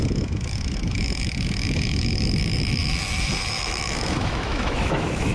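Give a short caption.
Heavy wind buffeting on the microphone over sea wash.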